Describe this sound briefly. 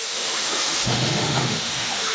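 Meat and tomatoes sizzling in a large paella pan as a metal spatula stirs and scrapes them, with small clicks.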